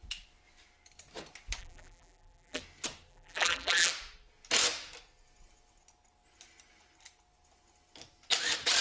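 Cordless driver with a long extension bit running in short bursts, three times, as it spins bolts onto the carburetor of a Predator 212 engine. Small clicks of the bit and bolts being handled come before the first run.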